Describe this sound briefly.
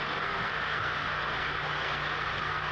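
A log truck's diesel engine runs steadily, powering its knuckleboom loader.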